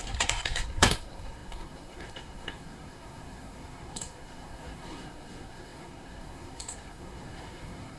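Typing on a computer keyboard: a quick run of keystrokes, then a few scattered clicks, and later two single sharp computer mouse clicks.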